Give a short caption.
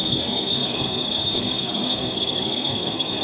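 Metal lathe turning a steel hydraulic cylinder rod: steady machining noise with a hiss and a high, steady whine.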